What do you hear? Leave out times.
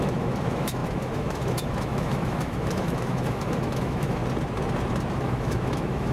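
Steady road and wind noise heard from inside a car's cabin, driving on a highway in high winds and blowing snow, with a low engine and road hum and scattered faint ticks.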